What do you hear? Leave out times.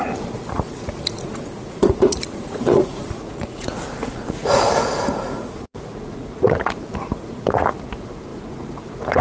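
Close-miked gulping as a person downs a glass of drink in one go.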